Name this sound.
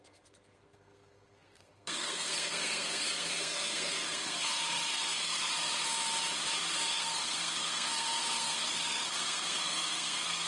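belt sander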